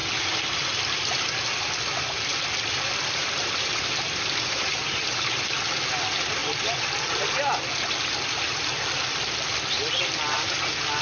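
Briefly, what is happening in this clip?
Garden fountain water pouring from a stone urn onto rocks and into a small pond, a steady splashing.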